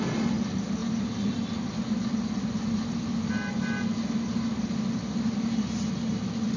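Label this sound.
traffic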